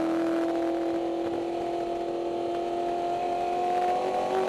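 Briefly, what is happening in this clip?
1964 Ford Mustang race car's 289 Windsor V8 running hard on track, heard from inside the cabin.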